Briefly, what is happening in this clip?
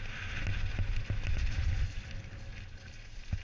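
Specialized Stumpjumper mountain bike riding fast down a dirt trail: tyre noise on dirt and gravel with a steady low wind rumble on the helmet microphone, and frequent knocks and rattles from the bike over bumps.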